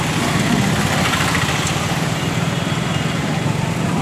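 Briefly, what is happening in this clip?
Street traffic heard from a slowly moving vehicle: a steady engine and road rumble.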